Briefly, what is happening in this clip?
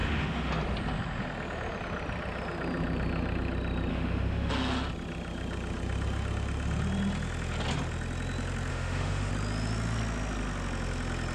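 Homemade 4x4 tractor's engine running as it drives, its pitch rising and falling with the throttle.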